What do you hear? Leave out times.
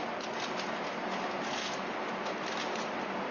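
Aluminium foil crinkling and crackling in irregular bursts as it is folded and rolled by hand around matches and a marker pen, over a steady background hiss.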